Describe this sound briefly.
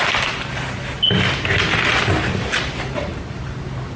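Cardboard shipping box being opened by hand.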